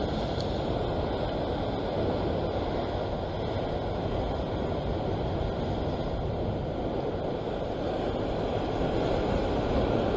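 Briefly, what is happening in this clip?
Ocean surf breaking against a rock ledge, mixed with wind on the microphone.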